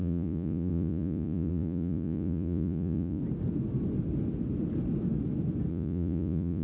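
Boeing 737 cabin noise from a seat over the wing as the jet rolls along the runway: a steady, loud low rumble of the engines and wheels.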